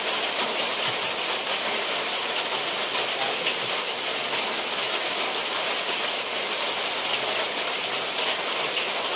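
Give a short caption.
Steady rain falling on clay-tiled roofs and the wet ground, an even unbroken hiss of rain with no let-up.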